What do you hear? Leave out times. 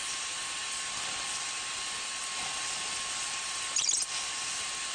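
Handheld shower sprayer running, a steady hiss of water spraying onto a dog's wet back.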